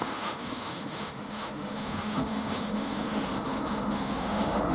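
Stick of vine charcoal rubbed back and forth across drawing paper in short, faint, scratchy strokes, building up a shaded tone.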